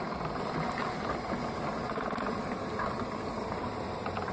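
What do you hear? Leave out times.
LGB model rack locomotive and its coaches running on the track, heard from aboard the train.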